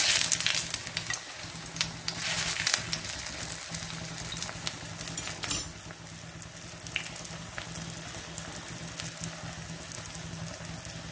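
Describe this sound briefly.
Wheat unniyappam frying in oil in a multi-cup unniyappam pan.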